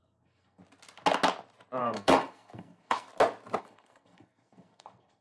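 Handling noise: a string of sharp knocks and thumps as things are set down on a hard surface and a cardboard box is picked up. A brief murmur of a man's voice comes about two seconds in.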